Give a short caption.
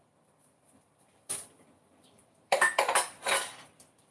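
Dishes and cutlery clinking and clattering at a sink as they are washed up. It comes in several separate bursts.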